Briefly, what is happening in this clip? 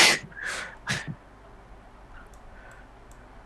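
A short, loud burst of noise on a computer microphone.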